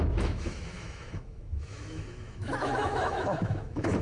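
Laughter breaking out about three seconds in and carrying on, after a short thump near the start.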